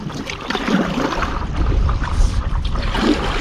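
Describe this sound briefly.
Wind buffeting the microphone.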